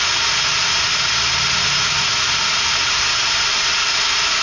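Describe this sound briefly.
Cordless drill running steadily under load, drilling a cotter-pin hole through the steel threaded stud of a new tie rod end.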